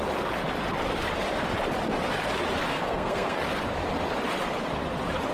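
Steady rushing of river current, with wind buffeting the microphone.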